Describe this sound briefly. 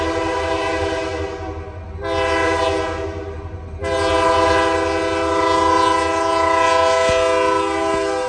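Freight train's diesel locomotive horn blowing for a grade crossing: a long blast, a shorter one and a final long blast.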